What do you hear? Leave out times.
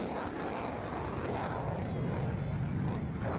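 Jet noise from a Royal Netherlands Air Force F-16's Pratt & Whitney F100 turbofan as the fighter flies past in its display.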